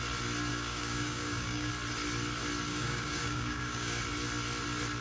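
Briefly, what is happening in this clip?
Electric buffing motor running steadily with a buffing wheel spinning on its threaded spindle: an even hum with a few held tones.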